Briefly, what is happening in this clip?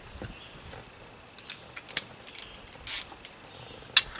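Metal exhaust parts and their bolts, nuts and washers being handled and fitted together.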